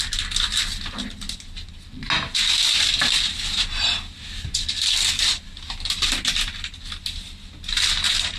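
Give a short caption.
Baking paper rustling and crinkling in several bursts as it is handled and peeled, with a few light knocks of a ceramic plate on the countertop.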